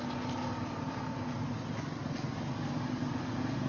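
Steady low engine rumble of a running vehicle, with a thin, steady high-pitched tone above it and a few faint ticks.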